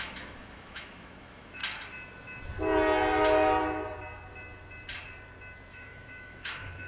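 Norfolk Southern diesel locomotive sounding its air horn in one blast of about a second and a half, over the low rumble of the approaching train. A few sharp clicks and a thin steady high tone are also heard.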